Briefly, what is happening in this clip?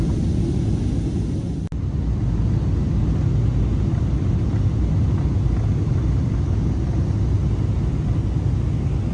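Steady cabin noise inside a Boeing 777-200LR descending on approach: engine and airflow noise, heaviest in the low range.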